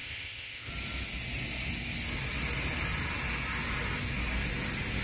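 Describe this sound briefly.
Street traffic.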